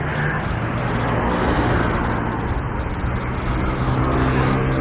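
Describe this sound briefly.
Road traffic: cars driving past along a street over a steady low rumble.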